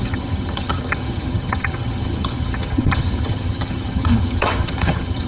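Room tone: a steady low hum with scattered faint clicks and ticks at irregular intervals.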